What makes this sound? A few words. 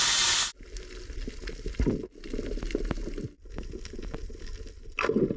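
wok cooking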